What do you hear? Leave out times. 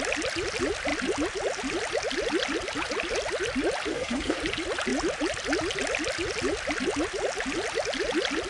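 Aquarium water bubbling: a steady stream of small bubbles, heard as many quick rising blips over an even hiss.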